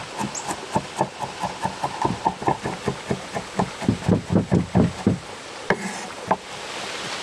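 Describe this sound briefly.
A run of sharp clicks and taps.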